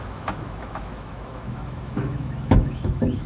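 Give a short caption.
Outdoor ambience with a steady low hum and a few scattered knocks.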